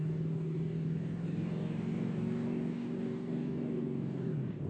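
Monster truck engine pulling steadily under throttle, heard from on board, with its revs dropping sharply near the end.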